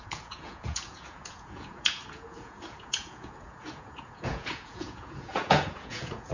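Close-up eating sounds: chewing and sharp mouth clicks, with fingers working rice on a plate.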